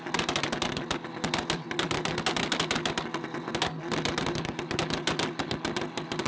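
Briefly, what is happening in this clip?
Mk4 Volkswagen Golf's engine held at steady revs while the exhaust fires a rapid, continuous string of loud pops and bangs: fuel igniting in the exhaust and spitting flames from the tailpipe.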